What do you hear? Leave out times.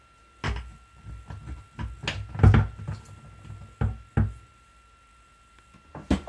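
IKEA TUPPLUR roller blind tube being handled and its plastic end caps fitted onto metal wall brackets: sharp clicks and knocks. There is one click.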